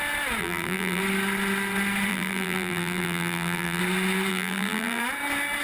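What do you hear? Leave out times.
Radio-controlled speedboat's motor, heard from a camera on its deck: a few knocks, a short burst of throttle with the pitch rising and falling.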